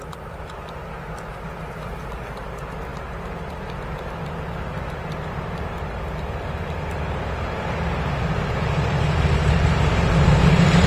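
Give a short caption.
Class 31 diesel-electric locomotive 31233, with its English Electric V12 diesel engine running, approaches, passes close and draws away hauling a rake of coaches, the wheels rumbling over the rails.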